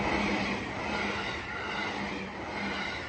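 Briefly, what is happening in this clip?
Japanese level-crossing alarm ringing a steady, rapidly repeating ding.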